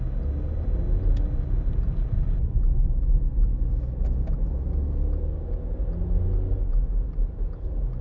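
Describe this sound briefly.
Volkswagen up!'s 1.0-litre three-cylinder petrol engine revving up through the gears while driving, its pitch climbing several times, over a steady low road rumble inside the cabin.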